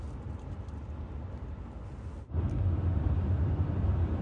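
Vehicle cabin noise: a low hum with a few faint clicks, then about halfway through a louder, steady rumble of engine and tyres from driving at highway speed, heard from inside the cab.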